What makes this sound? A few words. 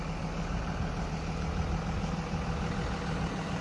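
bus engine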